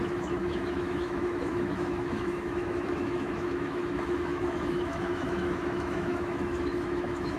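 A steady machine hum holding one constant pitch, over an even wash of noise.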